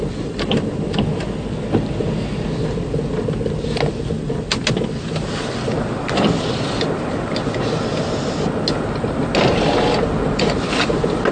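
Car driving over a rutted, snow-packed road, heard from inside the cabin: a steady drone of engine and tyres broken by sharp knocks and thumps as it jolts over the snow, with louder knocks about nine and a half seconds in and near the end.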